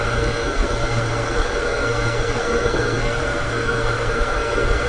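Background room tone: a steady low hum with a faint even hiss, and no distinct event.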